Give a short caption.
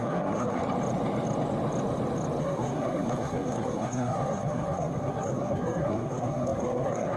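Distant ALCO diesel locomotive and its passenger coaches running, a steady rumble that slowly fades as the train draws away.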